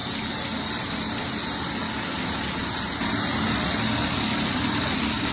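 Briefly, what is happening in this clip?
Snack food extrusion line running: steady hum of the extruder drives and cutter, with a constant high-pitched whine over it.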